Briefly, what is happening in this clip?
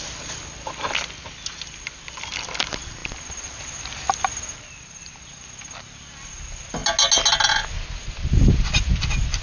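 A cleaver chopping boiled pork intestines on a thick wooden chopping board.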